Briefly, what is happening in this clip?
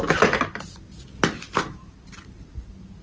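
Foil wrappers of Kinder Surprise chocolate eggs being torn and crinkled by hand, in stretches of rustling with pauses between them. Sharp clicks and snaps come in among the rustling.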